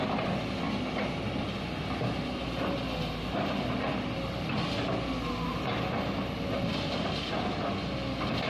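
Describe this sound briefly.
Kobelco hydraulic excavator's diesel engine running under load, its pitch rising and falling as the hydraulics work, with frequent short knocks and cracks as the bucket pushes against an old oil palm trunk to fell it.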